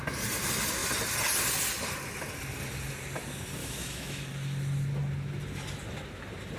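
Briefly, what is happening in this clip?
Freight cars of a long freight train rolling past close by: steady rumble and rail noise.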